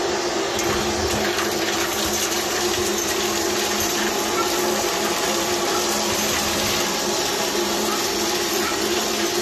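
Blue electric stick vacuum cleaner running steadily as its floor head sucks grit and dirt off a rubber-backed doormat, its motor giving an even rushing sound with a steady low hum.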